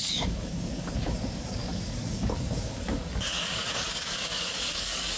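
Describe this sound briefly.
Steam locomotive letting off steam.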